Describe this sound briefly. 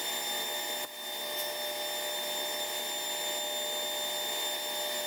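Automatic edgebanding machine running steadily, its motors and trimming units giving a constant mechanical hum while melamine panels feed through.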